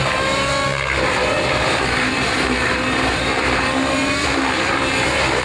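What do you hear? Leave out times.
Radio-controlled model helicopter with a nitro glow engine, YS-powered, flying aerobatics. The engine and rotor pitch keep rising and falling through the manoeuvres.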